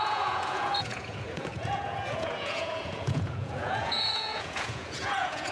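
Handball being played in a large, nearly empty hall: players shouting to each other and the ball bouncing on the court, with one sharp smack a little under one and a half seconds in.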